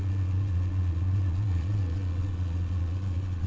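Vevor laser fume extractor's fan running with a steady low hum, a little quieter near the end as the cabinet door closes over it.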